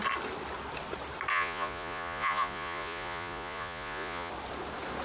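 A fork clinking and scraping a few times against a metal pan, in short sharp taps about a second apart, the loudest cluster about one and a half seconds in. Under it, a faint steady wash of water.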